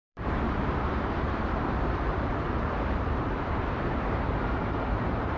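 Steady engine and road noise of a bus in motion, cutting in suddenly after about half a second of silence.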